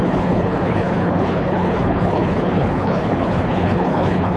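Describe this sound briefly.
Tracked AAV-7A1 amphibious assault vehicles driving across a steel ship's deck: steady diesel engine noise with continuous clanking of the tracks.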